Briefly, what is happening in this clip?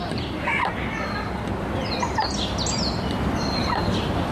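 Caged budgerigars chirping and warbling in fast, chattering runs that come and go several times, with scattered sharp clicks among them.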